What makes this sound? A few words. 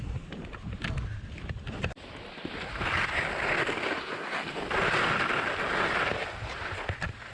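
skiing wind noise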